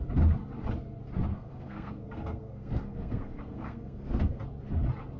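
A 200-horsepower outboard running steadily at cruising speed, heard from inside the pilothouse cabin. The hull slams and knocks irregularly as the boat pounds through short, choppy waves, with the thumps louder than the motor's hum.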